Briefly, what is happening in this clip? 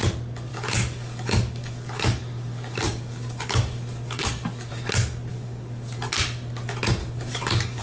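Football trading cards being flicked through one at a time in the hand, each card giving a sharp click.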